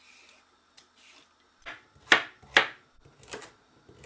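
Kitchen knife chopping carrots on a wooden chopping board: a few sharp knocks of the blade hitting the board, starting about two seconds in, the loudest two close together near the middle.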